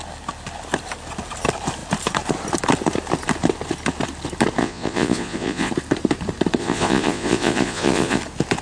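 A horse's hooves clip-clopping in a quick, steady run of hoof strikes that grows louder about one and a half seconds in.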